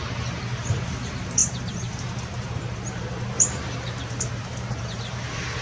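American goldfinches giving a few short, high chirps, two of them louder than the rest, over a steady low hum.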